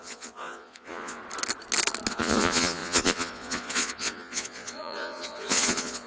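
Basketball game play heard through a body-worn mic: dense rustling, clicks and knocks from the player's clothing, footsteps and the ball on a hardwood gym floor, with a short squeak about five seconds in.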